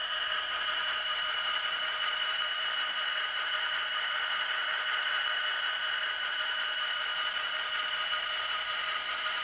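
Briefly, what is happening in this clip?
ESU sound decoder in an HO-scale GP30 model locomotive playing diesel locomotive sounds through its small speaker.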